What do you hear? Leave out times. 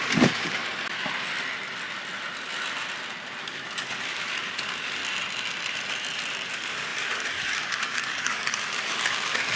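HO scale model train with an Illinois Central 2-8-2 steam locomotive running on the track: a steady mechanical rattle of the motor, gears and wheels.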